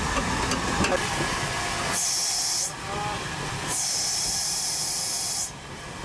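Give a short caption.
Cape Government Railways 6th Class steam locomotive heard from the footplate.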